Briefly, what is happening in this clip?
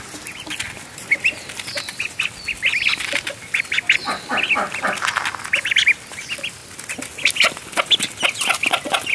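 Ducklings and chicks peeping and a hen clucking while they feed.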